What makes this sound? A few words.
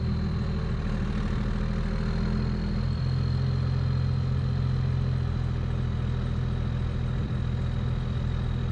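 pickup truck engine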